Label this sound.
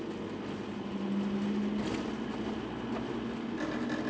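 bus engine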